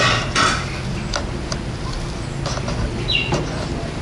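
Rustling and sharp clicks of a plastic gauge protector cover being handled and pressed onto a scooter's instrument panel: a few scuffing rustles at the start, then a crisp click and lighter taps. A short high chirp sounds about three seconds in.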